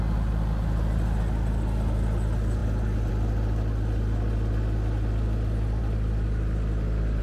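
Miniature park train's locomotive engine idling steadily while the train stands still, an even low hum that does not change.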